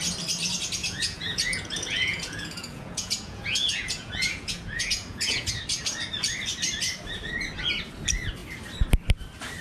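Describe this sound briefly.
A flock of budgerigars chattering and chirping densely and loudly.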